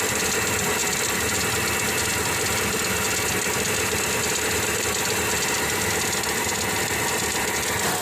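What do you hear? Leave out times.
Hyundai Atoz engine idling with a loud tek-tek ticking from the engine bay, which the owner traces to a dry fan belt.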